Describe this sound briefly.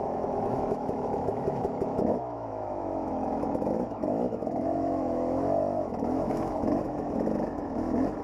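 KTM 300 XC-W two-stroke dirt bike engine, fitted with an added clutch weight, revving up and down as it pulls up a steep rocky trail, with scattered knocks and scrapes.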